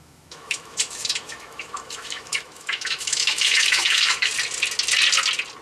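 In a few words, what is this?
pouring water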